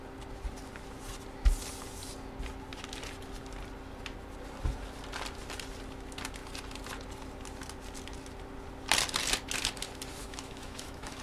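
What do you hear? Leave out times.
Plastic wrapping crinkling in scattered bursts as it is handled, over a steady low hum.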